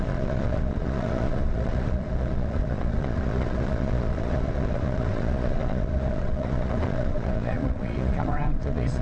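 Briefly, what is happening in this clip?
Steady rush of airflow in the cockpit of a Schleicher ASK 21 training glider in flight at about 55 knots, with a constant thin whistle running through it.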